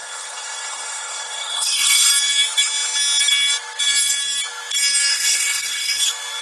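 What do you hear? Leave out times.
Table saw running with a steady whine while it cuts rabbets into the ends of plywood panels. The blade is partly buried in a sacrificial fence. The saw gives repeated loud bursts of cutting noise each time a panel is pushed through, and runs on between cuts.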